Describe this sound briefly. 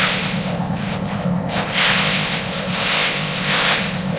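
Pitchfork working straw bedding in a horse stall.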